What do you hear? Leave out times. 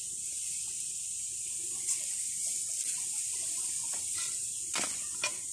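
A long iron digging blade striking dry, stony garden soil while a planting hole is dug: a few scattered sharp knocks.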